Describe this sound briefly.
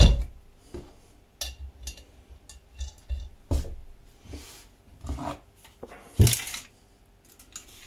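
Small metal parts clinking and rattling as they are handled, in irregular bunches of knocks with a faint ring to some of them.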